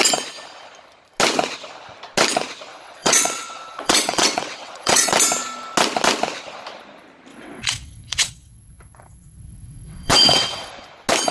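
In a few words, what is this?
pistol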